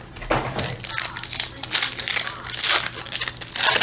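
Foil trading-card pack wrapper crinkling and tearing as it is pulled open by hand, in irregular crackles.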